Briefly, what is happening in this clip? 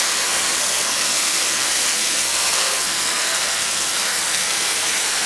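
Cold Jet dry ice blaster nozzle running, a loud, steady hiss of compressed air and dry ice pellets blasting chewing gum off a subway car's metal door threshold.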